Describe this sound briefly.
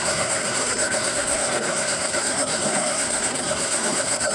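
Antique belt-driven refrigeration compressor running steadily, turned by its electric motor, with a steady tone over an even, fast pulsing.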